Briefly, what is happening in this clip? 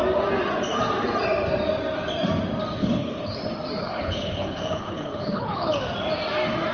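A basketball being dribbled on a hardwood gym floor, with short sneaker squeaks from players cutting on the court and spectators' voices echoing through the hall.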